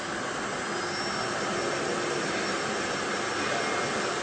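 Stainless-steel drum fruit press running, a steady rushing, hiss-like machine noise, just after its pressing program was started.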